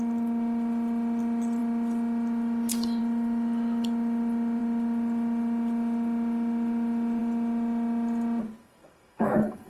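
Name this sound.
stepper motor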